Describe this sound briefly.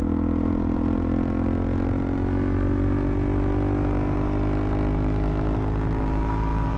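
Suzuki DR-Z400SM's single-cylinder four-stroke engine accelerating hard.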